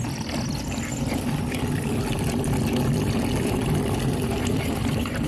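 Soapy wash water pouring out of the drain of a hand-cranked portable washing machine as its basket is turned by the crank to spin the water out of the clothes, a steady running of water.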